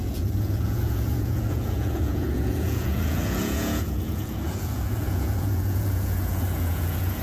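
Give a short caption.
Dirt late model race car engines running with a loud, steady drone.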